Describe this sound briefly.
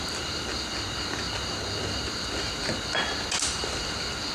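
Close-up eating sounds: chewing and crunching of papaya salad and fresh vegetables.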